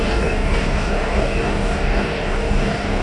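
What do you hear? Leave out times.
Steady motor-vehicle noise: a low running drone with faint steady hum tones, swelling now and then.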